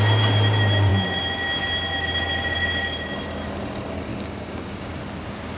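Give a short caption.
A car driving away.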